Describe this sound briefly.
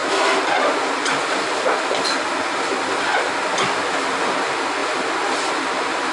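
Movement noise from a person shifting and settling on a sofa: scattered light clicks and taps over a steady hiss.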